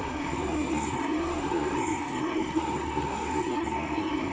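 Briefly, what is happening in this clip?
City transit bus interior while riding.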